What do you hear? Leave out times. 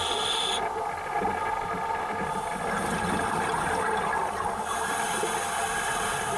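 Scuba diver breathing through a regulator underwater.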